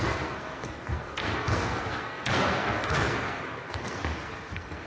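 Basketball thudding on a wooden gym floor, each hit echoing through a large sports hall: a few separate bounces, the loudest about two and a half seconds in.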